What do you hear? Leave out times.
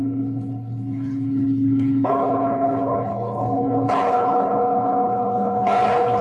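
Large Orthodox blagovest bell of about two tons, rung by its clapper on a pulled rope.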